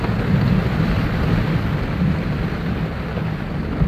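Distant thunder from a night thunderstorm, rolling low and continuously and swelling now and then, over a steady hiss.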